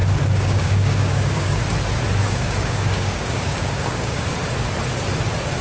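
Steady rain falling, an even hiss throughout, with a low rumble that swells about half a second in and fades out by the middle.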